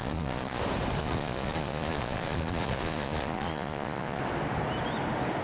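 Steady traffic noise: an even, low hum of road vehicles.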